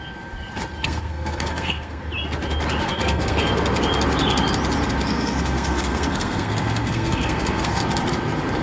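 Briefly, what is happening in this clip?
Small birds chirping in short phrases a few times, over a steady soft crackle of a bristle brush dabbing epoxy resin into glass-fibre cloth.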